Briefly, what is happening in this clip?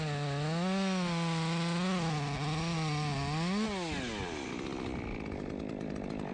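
Muffler-modified Stihl top-handle chainsaw idling and blipped to high revs several times.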